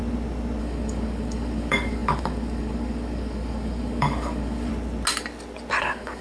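A few light clinks of a bottle and spoons touching a glass mixing bowl as sauce ingredients are added, with a short scrape of a metal spoon moving chopped green onion near the end. A faint steady hum runs underneath.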